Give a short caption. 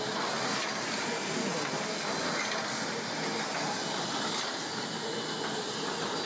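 Automatic welded wire mesh machine running: a dense, steady mechanical clatter and hiss, with occasional sharper clicks.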